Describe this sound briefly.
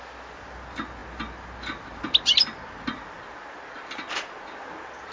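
Caged European goldfinch giving short chirping calls.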